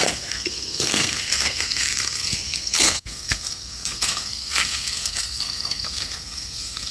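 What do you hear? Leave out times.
Leaves rustling and fruit stems snapping as small fruits are picked by hand from a tree branch, in irregular crackles, over a faint steady high insect drone.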